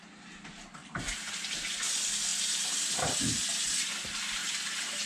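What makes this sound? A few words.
water tap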